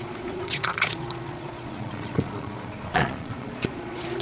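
Crisp cracks and snaps as the husk sheaths are peeled off young bamboo shoots and a knife cuts the shoots on a wooden board. The loudest, sharpest crack comes about three seconds in, with smaller snaps about a second in and near the end.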